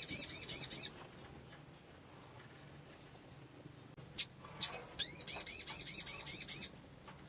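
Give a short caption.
Female sunbird (sogon) calling in breeding condition.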